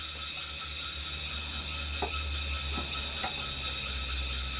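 Steady hiss with a low hum from a gas-fired 1-inch Minnie live-steam traction engine standing in steam, with a few light taps as a canopy is fitted onto it.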